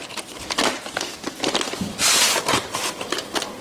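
A plastic VHS tape case being handled and turned over: a run of sharp clicks and taps, with a short rustling scrape a little past halfway.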